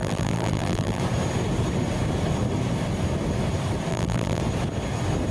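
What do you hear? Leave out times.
ATR 72 turboprop's engine running steadily on the ground: a constant turbine whine with thin high tones over a broad, even rush.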